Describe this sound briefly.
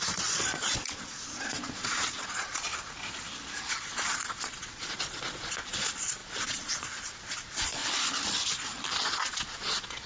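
A sheet of copy paper rustling and crinkling as it is folded and creased by hand, in irregular bursts of small crackles.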